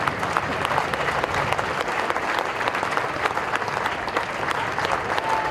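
Crowd applauding: many hands clapping steadily.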